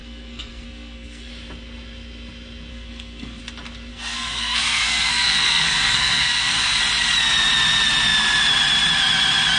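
Cordless drill boring into the sheet-metal floor of a pickup truck bed. About four seconds in it goes to a loud high whine under load, the pitch sagging slightly as the bit cuts, and it winds down at the end.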